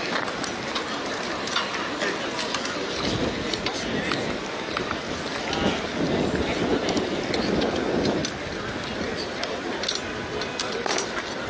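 Distant voices of a police parade contingent shouting a cheer together, mixed with outdoor noise and growing louder for a couple of seconds past the middle. A single sharp knock comes near the end.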